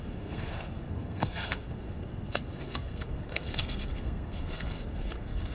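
A small paper note being handled and unfolded: scattered light rustles and crinkles over a low, steady background hiss.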